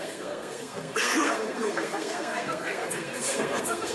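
Several people talking over one another in a large classroom, with one short, loud burst of noise about a second in.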